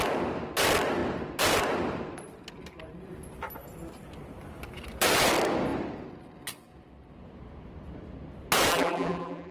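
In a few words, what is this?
pistol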